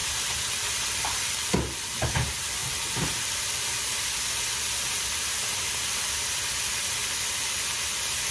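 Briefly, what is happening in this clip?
Ground-beef patties and onion rings sizzling steadily in a hot skillet, with a few brief knocks and clicks.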